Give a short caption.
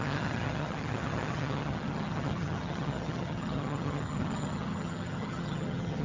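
Street traffic ambience.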